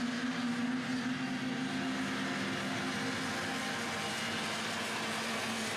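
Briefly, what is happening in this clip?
Engines of 6x6 amphibious ATVs running.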